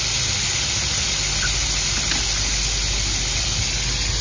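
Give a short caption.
Slices of steak sizzling on hot iron serving plates.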